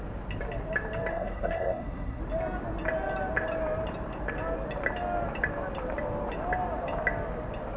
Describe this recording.
University campus. Local students tradition is that freshly graduated engineer or master of science must be thrown into the Kortowskie lake by his collegues. Also in winter...